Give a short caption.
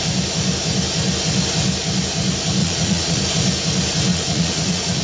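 Diesel-electric freight locomotive standing and idling close by: a steady low engine throb under a loud hiss.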